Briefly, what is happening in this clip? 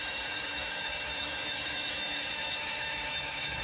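Small electric motor of a homemade antenna disconnect whining steadily as it drives the connector panel along its drawer slides, pushing the coax connectors back together to reconnect the antennas.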